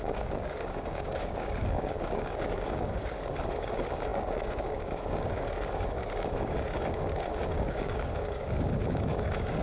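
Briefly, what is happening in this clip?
Riding a bicycle, heard from a handlebar-mounted camera: tyres rolling on a rough lane and wind buffeting the microphone, with a few short rattling clicks from the bike.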